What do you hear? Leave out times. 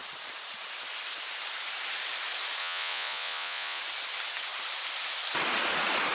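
Steady rushing noise, like wind or running water.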